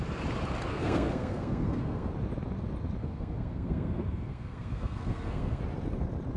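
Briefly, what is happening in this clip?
Wind buffeting the microphone.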